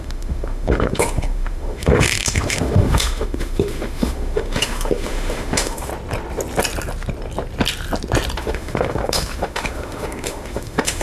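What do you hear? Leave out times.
Close-miked chewing and wet mouth sounds of a man eating egg biryani and chicken curry, with irregular smacks and clicks, and fingers squishing rice and curry on a steel plate.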